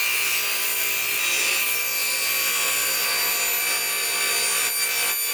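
Table saw running with its blade cutting down into the end of an upright board, a bridle-joint slot cut, making a steady whine.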